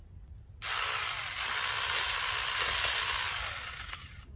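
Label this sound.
chainsaw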